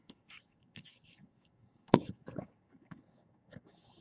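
Crisp rustles and crinkles of a folded paper dollar bill being creased and handled, as a string of short crackles, with one sharp, much louder tap about two seconds in.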